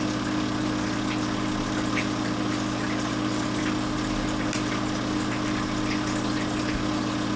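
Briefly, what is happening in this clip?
Aquarium filter pump running: a steady hum with water trickling and circulating, and a few faint ticks.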